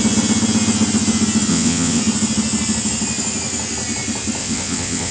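Samsung front-loading washing machine spinning down after a spin: the motor's high whine falls and the sound grows quieter, with a rhythmic pulse from the turning drum that slows as the drum loses speed.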